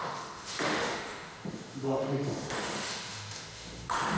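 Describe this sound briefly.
Table tennis rallies: the ball clicking back and forth off the rackets and table in quick runs of strikes.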